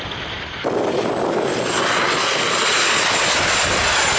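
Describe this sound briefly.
Chinook tandem-rotor helicopter flying low past.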